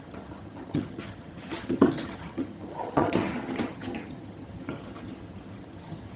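Leather pieces being handled on a cutting mat: a run of short rustles, scrapes and light knocks as a leather panel is flexed and moved and a round leather base is fitted against it, the loudest two about one and a half and three seconds in.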